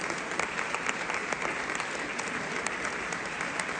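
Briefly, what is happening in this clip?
Audience applauding steadily, many hands clapping at once in an even, unbroken wash.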